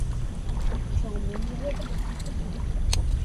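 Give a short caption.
Canoe being paddled.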